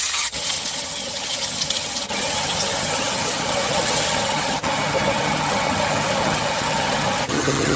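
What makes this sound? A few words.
frying food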